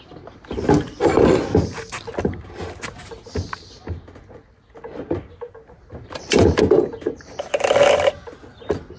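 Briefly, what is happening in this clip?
Intermittent clicks, knocks and clatter from a Stihl chainsaw and its bar and chain being handled, with a few louder bouts of clattering.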